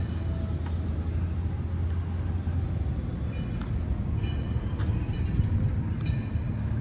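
Detroit DD15 inline-six diesel in a Western Star 5700XE heavy truck idling with a steady low hum.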